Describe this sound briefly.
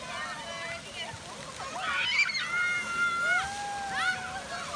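Children shouting and calling over a steady spray and splash of water in a water playground.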